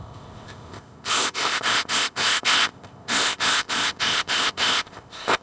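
A cordless drill driving wood screws into cedar decking boards: two runs of short bursts, about four a second, with a high whine in each, then a couple of sharper clicks near the end.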